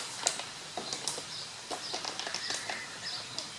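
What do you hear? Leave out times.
Outdoor garden ambience with faint, short high chirps and squeaks, and scattered sharp clicks throughout.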